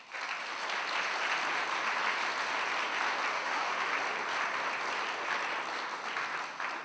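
Audience applauding, starting just after the start, holding steady for several seconds and dying away near the end.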